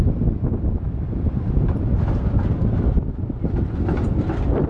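Wind rumbling on the microphone of a camera on a moving bicycle, over city street traffic. A tram runs close alongside in the latter part.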